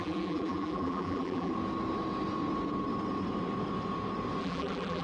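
Steady mechanical hum with a constant high-pitched whine, with no knocks or clicks standing out.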